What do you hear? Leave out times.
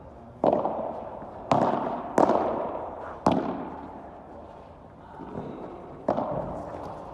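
Padel rally: a ball struck by solid padel rackets and rebounding off the court, about ten sharp pops at uneven intervals, each with an echoing tail from the domed indoor hall.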